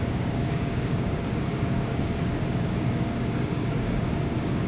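Panasonic microwave oven running under load with a cup of water inside: a steady hum of its fan and transformer. The magnetron is powered and heating, with the oven drawing about 10 to 11 amps.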